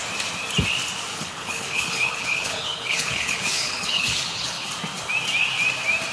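A few dull thumps of footsteps through dry leaves and brush on the forest floor, the loudest about a second in and near the end, while a songbird sings runs of short, quick chirping notes.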